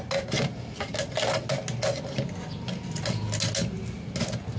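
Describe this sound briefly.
Scissors snipping and cutting through a thin plastic soda bottle.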